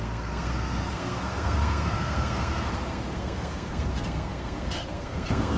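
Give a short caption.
Small bus's engine and road noise heard from inside the cabin as the bus drives along, a steady low rumble. It gets louder.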